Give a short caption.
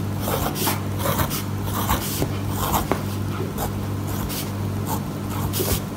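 Fine-tip pen scratching faintly on paper in short, irregular strokes as numbers are written, circled and small lines drawn, over a low steady hum.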